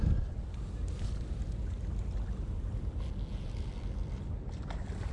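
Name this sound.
wind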